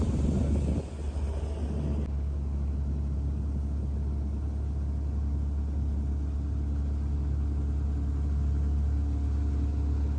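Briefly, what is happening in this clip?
Outboard motor of a small open fishing boat running steadily at cruising speed, a loud constant drone, with a few brief rushes of wind or water noise.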